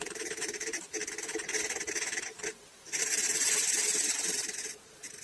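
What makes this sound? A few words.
marker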